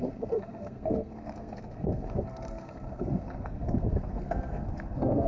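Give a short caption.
Mountain bike rolling over a loose gravel fire road: tyres crunching on the stones with the bike's chain and frame rattling over the bumps, plus wind on the action camera's microphone.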